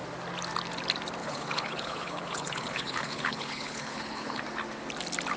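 Ducks quacking briefly now and then over a steady trickle of running water.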